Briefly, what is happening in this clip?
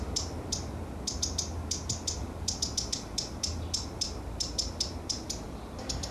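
Female common redstart giving sharp, high ticking calls in quick bursts of several ticks, again and again: the redstart's alarm call.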